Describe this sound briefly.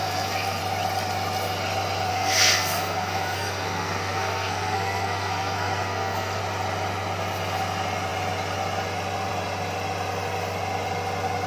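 Kubota combine harvester's diesel engine running steadily.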